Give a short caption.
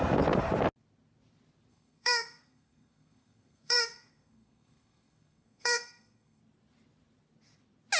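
Wind rushing over the microphone of a moving vehicle.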